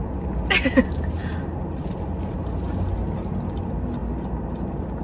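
Steady low hum inside a car's cabin, with a brief vocal sound about a second in and a few faint clicks of eating.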